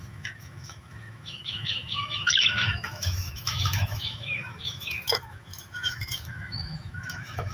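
Budgerigars chirping and warbling in a run of short, high twittering notes, loudest about a third of the way in, with one sharp click a little past halfway.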